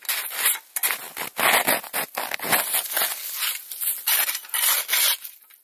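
Packed snow crunching and scraping close to the microphone in a run of irregular strokes, which die down near the end.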